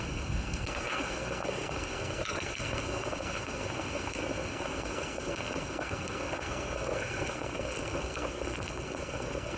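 Pot of duck soup boiling hard: a steady bubbling hiss with many small pops, and one sharp knock about two and a half seconds in.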